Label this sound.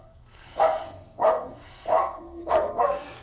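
dog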